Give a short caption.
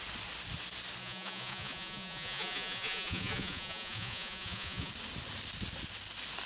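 Cheese-topped beef patties, buns and tomato slices sizzling steadily on the ground-steel plate of a gas plancha.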